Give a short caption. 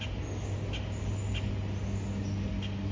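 Airplane engines droning high overhead: a low steady hum that grows louder as the plane comes over, with birds chirping now and then.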